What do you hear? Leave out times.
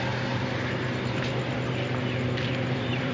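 Steady low mechanical hum under a haze of background noise.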